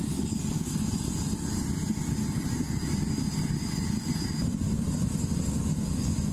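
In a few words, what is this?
furnace burner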